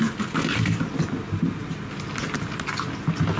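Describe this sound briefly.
Pets' claws clicking and scrabbling on a wooden floor in irregular bursts of quick taps.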